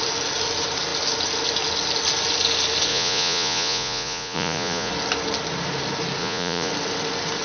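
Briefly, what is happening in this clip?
Diced tomato, carrot and egg sizzling in a nonstick frying pan while a spatula stirs and scrapes, with a steady hum underneath.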